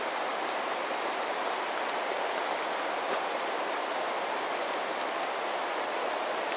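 Steady rushing of a creek: an even, unbroken water noise.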